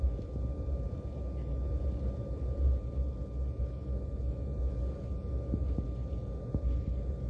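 Airliner cabin noise while taxiing: a steady low rumble of the jet engines and the wheels rolling on the taxiway, with a thin steady whine above it and a couple of light knocks near the end.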